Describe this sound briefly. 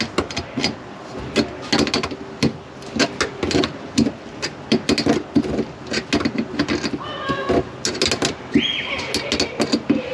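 Pliers working a metal hose clamp onto a diesel heater's flexible stainless-steel exhaust pipe: a long run of irregular metallic clicks and clinks.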